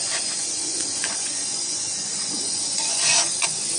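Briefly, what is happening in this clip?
Metal spatula and steel bowl clinking and scraping against a steel kadai as fried paneer fritters are tipped into a simmering curry and stirred, over a steady sizzle.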